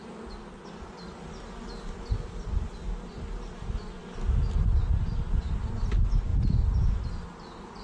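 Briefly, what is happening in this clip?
Honeybees buzzing steadily from an open hive full of frames.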